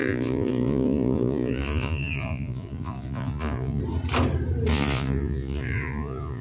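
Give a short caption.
Caged parakeets making a few short, soft calls over a steady low background rumble.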